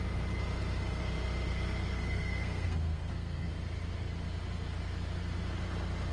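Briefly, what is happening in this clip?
Side-by-side UTV's engine running steadily as it rolls slowly along a dirt road, with a low drone and a few brief changes in throttle.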